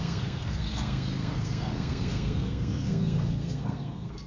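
Outdoor background noise: a steady low rumble with faint scattered ticks and chirps, fading out near the end.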